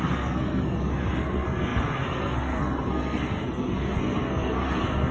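Airliner engines running on the airfield, a steady drone heard across the open apron.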